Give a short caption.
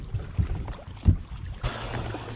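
Knocks and handling noises on the carpeted deck of a bass boat as a freshly caught fish is dealt with.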